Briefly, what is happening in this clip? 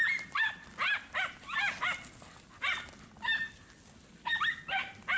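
Podenco Andaluz hunting hound giving tongue in the scrub.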